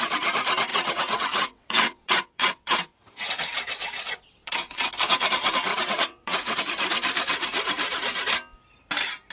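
Whetstone scraped in quick short strokes along the edge of a freshly peened scythe blade, stone rasping on steel. It is stripping off the wire edge (burr) left by the peening so the blade will cut. A few short pauses, with a run of short separate strokes about one to three seconds in.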